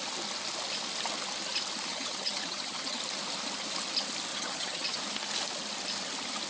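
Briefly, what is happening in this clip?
Shallow rocky stream running and trickling steadily over stones, with scattered short sharp ticks.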